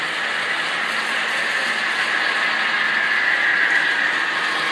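Several model trains running on their track: a steady whir of small locomotive motors and wheels rolling on rail, growing a little louder near the end.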